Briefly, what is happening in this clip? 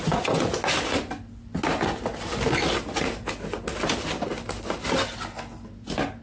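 Cardboard packaging handled and opened: a run of quick rustles and scrapes as a cardboard binocular box and its inner tray slide against each other.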